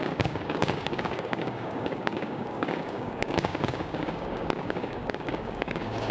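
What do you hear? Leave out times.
Aerial fireworks display going off in a dense, continuous barrage: many sharp bangs and crackles at irregular intervals over a steady noise of further bursts.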